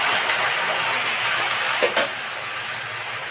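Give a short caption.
Leafy greens sizzling in a steel karahi, stirred with a metal spatula that clinks against the pan a few times.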